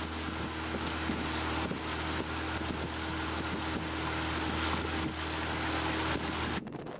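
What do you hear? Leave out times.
Small motorboat's engine running steadily at cruising speed, a low even drone with the hiss of the hull through the water.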